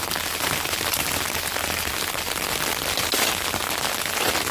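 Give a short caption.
Shovel digging and scraping into wet, stony soil and tipping it into a wheelbarrow: irregular scrapes and knocks.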